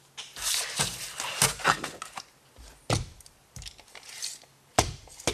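Tape measure and marker being handled over a sheet of template board on a workbench: irregular scraping and rustling, then sharp knocks about two and a half seconds in and again about four and a half seconds in.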